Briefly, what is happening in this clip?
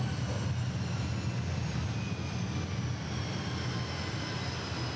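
Jet airliner engine sound played through a model airport's loudspeakers as a model Boeing 747 rolls down the runway.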